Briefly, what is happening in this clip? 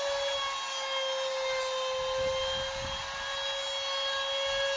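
Modern-brand electric trim router cutting a profile along a wooden board.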